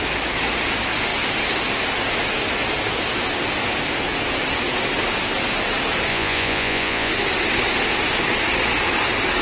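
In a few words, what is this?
traffic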